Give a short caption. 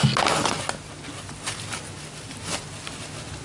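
Hands handling a ball of clay on newspaper.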